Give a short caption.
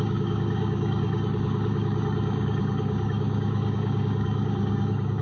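Chevy Silverado 5.3L V8 idling steadily, heard right at the tailpipe through Kooks long-tube headers and a Jones JT3030 turbine muffler.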